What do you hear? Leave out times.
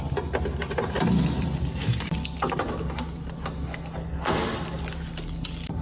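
Fingers handling the plastic shelves and trim inside a new Electrolux Inverse refrigerator and peeling off its blue protective tape: light rustling with a few sharp plastic clicks.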